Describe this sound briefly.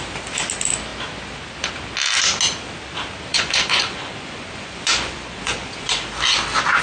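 Metal hand tool clinking and tapping against the aluminium clutch cover and its bolts of a Yamaha YBR 125 engine: scattered light metallic clicks, about a dozen at irregular intervals, some in quick pairs.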